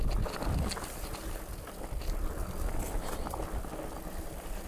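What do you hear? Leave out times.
Mountain bike descending a dirt singletrack: a continuous low rumble of the tyres on the trail.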